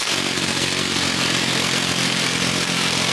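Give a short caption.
A low steady hum.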